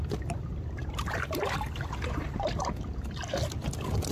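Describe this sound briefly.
Water trickling and splashing in small irregular gurgles.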